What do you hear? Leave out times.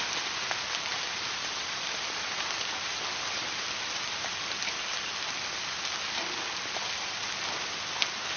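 Steady rain falling, an even hiss with scattered sharper drop ticks.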